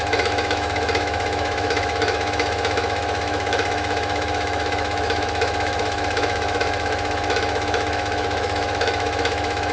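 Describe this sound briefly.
Super 8 film projector running steadily: an even mechanical whir with a constant hum and a fast, regular clatter of the film transport.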